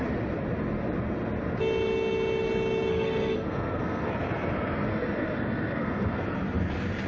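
A car horn sounds one long blast of about two seconds, with two close tones, over the steady road and cabin noise of a moving car.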